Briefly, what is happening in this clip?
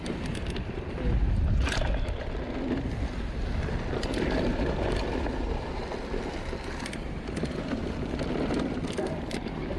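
Mountain bike riding fast down a grassy slope: knobby tyres tearing through the grass, with short rattling clicks from the bike and wind buffeting the microphone in surges.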